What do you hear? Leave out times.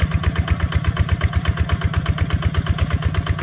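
Two-wheel walking tractor's single-cylinder diesel engine running steadily under plough load, with an even rapid beat, growing gradually fainter as it moves away.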